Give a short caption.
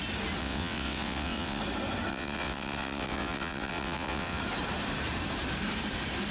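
Freight train cars, tank cars and covered hoppers, rolling past at speed.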